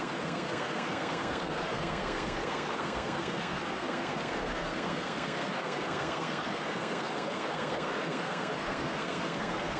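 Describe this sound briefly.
Shallow rocky stream flowing steadily among boulders: a continuous, even sound of running water.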